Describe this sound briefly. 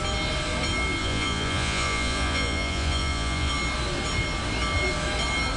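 Union Pacific Big Boy 4014 steam locomotive moving ahead at a crawl: a steady low rumble with several steady high-pitched tones held over it.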